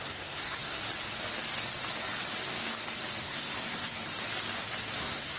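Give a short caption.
Mola carplet (mourola) fish shallow-frying in hot mustard oil in a kadai: a steady, even sizzle with fine crackling.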